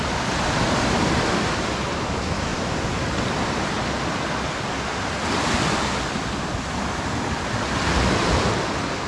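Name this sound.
sea waves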